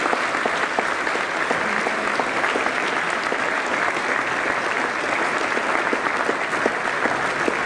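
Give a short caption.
A large audience of students applauding steadily, many hands clapping together.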